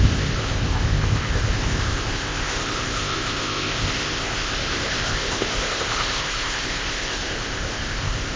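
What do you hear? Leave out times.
Steady rain hiss over the low rumble of city road traffic.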